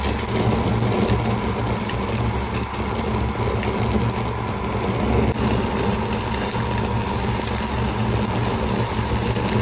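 Open fire crackling with a few scattered pops over a steady low hum, as skewered pieces of fish are charred over the flame. There is a sharp click right at the start.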